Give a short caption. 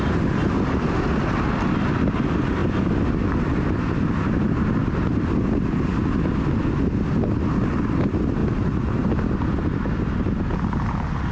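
Volkswagen Polo TSI on the move.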